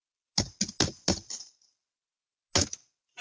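Computer keyboard keystrokes: a quick run of four key clicks about half a second in, then one more click near the end, with silence between.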